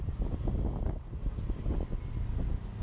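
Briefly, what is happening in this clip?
Wind buffeting the action camera's microphone in irregular thumps and rumble while riding a motor scooter, with the scooter's engine and road noise running underneath.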